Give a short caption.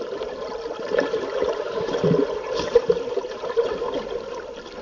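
Underwater bubbling and gurgling of a scuba diver's exhaled air.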